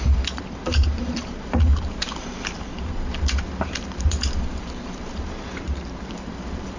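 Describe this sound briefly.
A person eating close to a microphone: chewing, with several dull low thumps.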